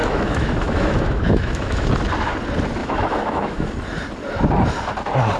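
Mountain bike descending a dirt trail at speed: wind buffeting the microphone over the tyres rolling on loose dirt, with a few knocks as the bike hits bumps.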